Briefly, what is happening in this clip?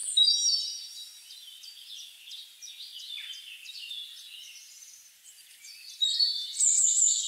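Forest birdsong ambience recording: several songbirds singing in repeated phrases of rapid, high-pitched trills and chirps, with quieter gaps between them.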